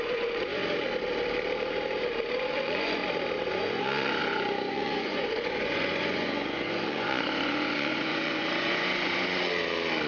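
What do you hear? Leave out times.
A Puch MS50 moped's 70 cc two-stroke engine pulls away under load.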